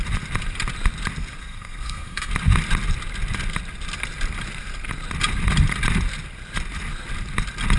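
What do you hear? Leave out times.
Mountain bike riding fast down a dirt trail: tyres rolling over dirt and roots, with the bike rattling and clattering over the bumps, and low rumbling surges of wind and impacts on the camera microphone.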